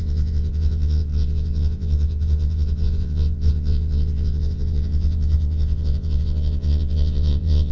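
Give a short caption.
VW Mk3 Jetta 2.0 8v four-cylinder engine with a fully ported head and a very large camshaft, running steadily at idle through TT 4-2-1 headers and a Magnaflow cat-back exhaust. The exhaust note is a deep, rapid pulsing.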